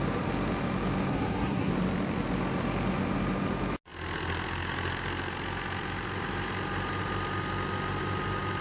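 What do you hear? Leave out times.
Al Ghazi tractor engine running steadily under load, driving a wheat thresher, with a steady high whine over the engine noise.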